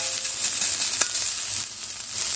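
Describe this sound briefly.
Shredded meat frying and sizzling in a metal pan while a spatula stirs and scrapes it, with a steady hiss full of small clicks and scrapes.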